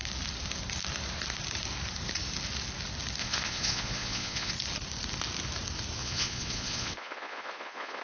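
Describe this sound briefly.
Rain pattering on the forest floor with a wood fire crackling and popping.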